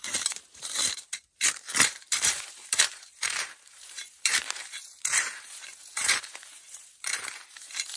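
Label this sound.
hand trowel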